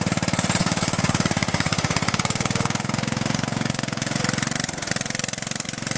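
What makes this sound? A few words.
lawn mower engine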